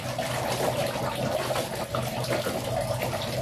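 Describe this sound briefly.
Wet clothes being scrubbed and kneaded by hand in a plastic basin of soapy water, with sloshing and splashing.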